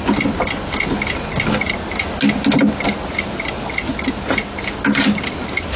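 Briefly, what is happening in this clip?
Smiths mechanical timer ticking steadily, with a few metallic clunks from a lathe's three-jaw chuck as a brass bar is fitted and tightened with the chuck key.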